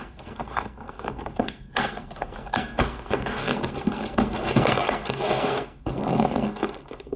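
Cardboard game box being forced shut against stiff resistance: cardboard scraping and rubbing, with a few sharp knocks around one and a half to two and a half seconds in. The box side is dented, which makes the lid or contents bind.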